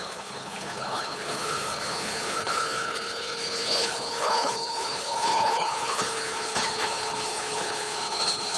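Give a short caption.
Hobby King Sky Sword RC model jet's electric ducted fan whining in flight.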